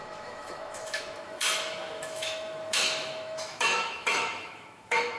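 Metal engine parts and hand tools clinking during V8 engine assembly: about half a dozen sharp, irregularly spaced metal taps, each ringing briefly. A steady metallic ring stops about three and a half seconds in.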